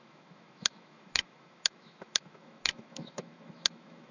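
Computer mouse and keyboard clicks while a value is copied and pasted: about ten sharp, short clicks at irregular spacing, a few in quick pairs.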